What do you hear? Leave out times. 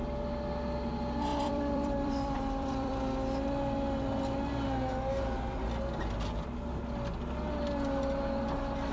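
Skid steer loader's engine running steadily under load, a low rumble with a wavering whine that rises and falls as the bucket is worked, heard from the operator's seat.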